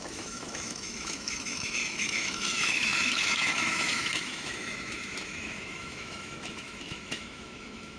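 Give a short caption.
Battery-powered toy Thomas the Tank Engine running on its track: its small motor whirs and its wheels click over the track joints.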